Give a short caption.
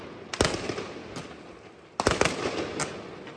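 New Year's Eve consumer fireworks going off, including a firework battery firing shots.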